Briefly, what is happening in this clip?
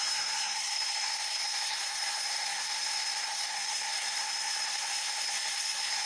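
CAT DX57 electric jigsaw sawing through a pine board, its motor running with a steady whine.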